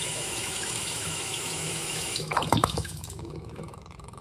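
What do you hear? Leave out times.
Water rushing and splashing through a miniature model toilet bowl under an overpowered flush, pouring out into the sink below.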